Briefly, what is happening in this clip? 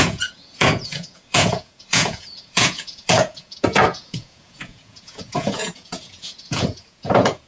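Repeated chopping.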